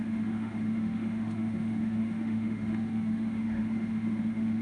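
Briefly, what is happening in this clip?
Steady cabin drone inside a Boeing 777-300ER taxiing, with its GE90-115B engines at taxi idle.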